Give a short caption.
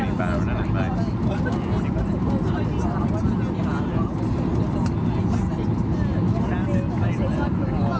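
Steady roar inside a jet airliner's cabin on final approach, engine and airflow noise with no change in level, with indistinct passenger chatter over it.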